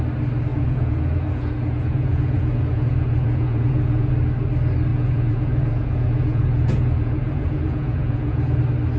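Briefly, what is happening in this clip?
Traction elevator sounds.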